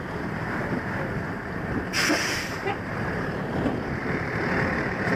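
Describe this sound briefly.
Fire engine running with a steady rumble and rushing wind noise on the helmet microphone.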